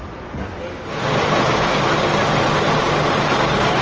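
A faint background for the first second, then a sudden switch to a steady, louder machine noise with a low hum underneath, running without change.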